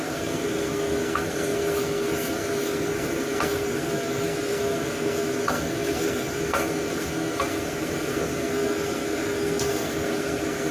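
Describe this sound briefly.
Kitchen knife chopping ginger on a wooden cutting board.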